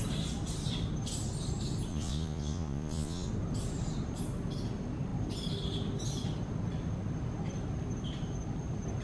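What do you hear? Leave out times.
Small birds chirping in short scattered bursts over a steady low rumble, with a thin steady high tone running underneath.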